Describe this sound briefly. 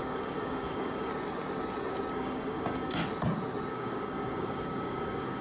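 Induction cooktop running with a steady hum of a few fixed tones under a wok of crabs.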